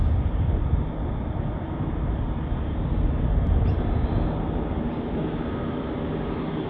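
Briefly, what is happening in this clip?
Distant diesel-electric locomotives of an approaching freight train, a steady low engine rumble with faint steady tones over it.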